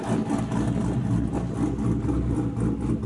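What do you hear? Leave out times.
Race-car engines at a drag meet.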